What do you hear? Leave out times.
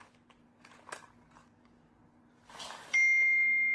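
Kitchen handling sounds while oatmeal is being made: scattered clicks, knocks and short rustling or pouring noises.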